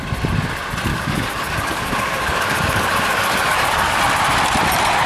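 A 5-inch gauge 0-4-0 miniature steam tank locomotive running past close by: a rushing steam hiss over a low rumble that grows louder as it nears and drops away suddenly near the end.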